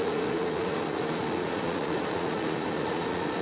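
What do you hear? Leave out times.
Airliner cabin noise on approach to landing: a steady drone of engines and rushing air.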